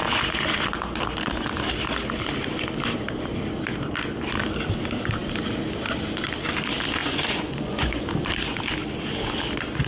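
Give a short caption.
Clear plastic pouch of a carbon-fibre composite patch crinkling and rustling under a plastic stick drawn across it in repeated, irregular strokes, squeezing the epoxy resin down through the carbon fabric inside.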